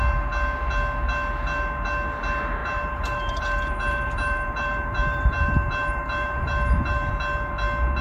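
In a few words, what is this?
crossing bell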